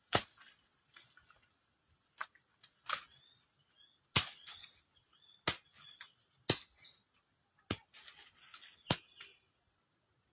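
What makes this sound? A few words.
fruit picking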